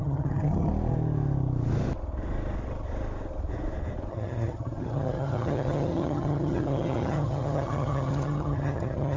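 Motorcycle engine revving and labouring over rough off-road ground. Its pitch rises in the first two seconds, then goes up and down with the throttle, and there is a sharp knock about two seconds in.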